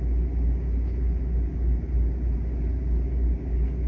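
Steady low background rumble, strongest at the very bottom of the range, with nothing else standing out.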